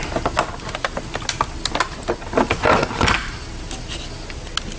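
LEGO plastic pieces clicking and knocking together as the model is handled and a part is pushed back into place: irregular light clicks, with two louder knocks about three seconds in.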